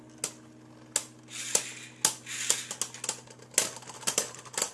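Two Beyblade Burst tops spinning in a plastic stadium, clashing against each other and the stadium wall in sharp clicks that come faster in the second half, with a light whirring hiss from their spinning.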